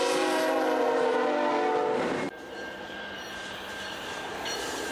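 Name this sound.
train horn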